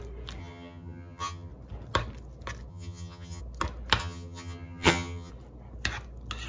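A fork stirring shredded cheddar cheese into a thick sour cream and mayonnaise mixture in a bowl, with irregular sharp clinks of the fork against the bowl about a second apart, the loudest near two and five seconds in.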